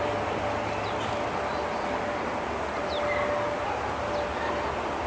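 Outdoor background: a steady rushing hiss, with small birds chirping a few times.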